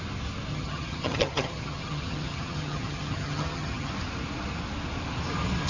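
Steady low rumble of an idling car, heard from inside its cabin, with a brief faint click about a second in.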